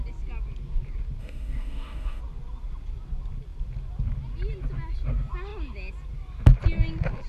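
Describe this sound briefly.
Scattered background voices of children talking and calling.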